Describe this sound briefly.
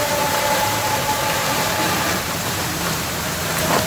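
Playback of a voice recording made by a phone buried in soil: a steady muffled hiss.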